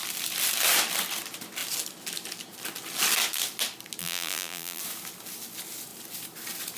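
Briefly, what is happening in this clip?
Plastic wrapping being crinkled, torn and pulled off a hockey stick blade, in irregular rustling bursts.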